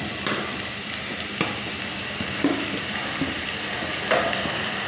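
Finely sliced onions going into hot oil in a saucepan, sizzling steadily, with sharp knocks about once a second as they are scraped off the cutting board with a spatula; the loudest knock comes right at the start.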